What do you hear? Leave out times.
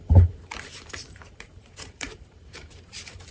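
Handling sounds from unboxing a tablet: irregular taps and clicks as the iPad and its cardboard box are handled, with paper rustling as the leaflets and manual are lifted out.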